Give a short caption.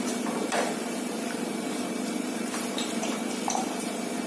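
Kitchen knife cutting carrots on a ceramic plate.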